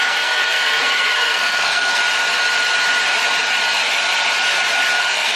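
Handheld hair dryer running steadily, a constant rush of air with a thin, steady high whine, blowing on damp hair.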